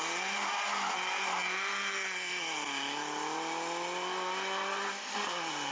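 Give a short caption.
BMW E36 rally car's engine pulling hard on a stage.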